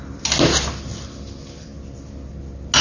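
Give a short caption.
Steel socket, extension and wrench clinking and clicking together in hand as they are put together and set on a motorcycle engine's oil drain plug. About a dozen separate sharp clinks.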